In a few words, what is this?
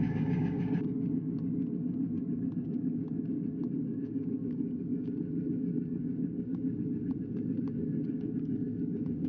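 miniature locomotive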